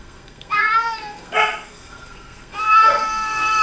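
Domestic cat meowing at its owner: a short meow about a second in, then a long, drawn-out meow from about three seconds in. The owner takes the meowing as the cat saying it is hungry and wants to be fed.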